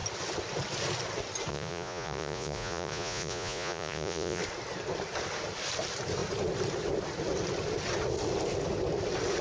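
Wind buffeting the microphone in irregular gusts, over the splash and wash of choppy water.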